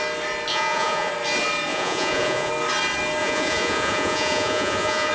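Church bells ringing: one bell stroke after another, about every second, their tones overlapping and ringing on.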